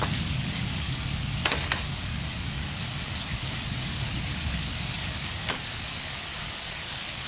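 Steady rain hiss in a thunderstorm over a low, uneven rumble. A few sharp ticks close to the microphone stand out, two of them in quick succession about one and a half seconds in.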